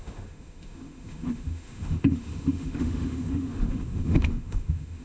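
Polaris RZR Turbo S side-by-side's turbocharged twin-cylinder engine running at low throttle while the machine crawls over eroded, rutted ground. The engine gets louder about two seconds in, with a couple of sharp knocks from the chassis over the ruts.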